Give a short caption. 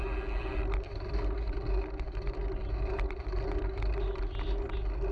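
Wind rumbling on the microphone of a GoPro riding along on a bicycle.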